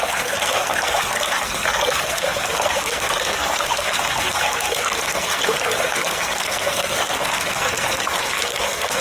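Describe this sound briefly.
Rushing water of a fast stream: a steady, even splashing hiss with many fine crackles and little low rumble.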